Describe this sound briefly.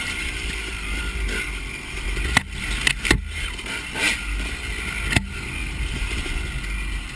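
Dirt bike engine revving up and down as the bike is ridden hard along a rough trail, with heavy wind buffeting on the microphone. A few sharp knocks are heard.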